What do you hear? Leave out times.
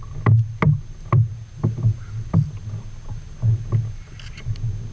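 Irregular knocks and low thumps on a plastic sit-on-top fishing kayak as it rocks at sea.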